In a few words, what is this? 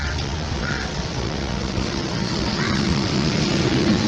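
bird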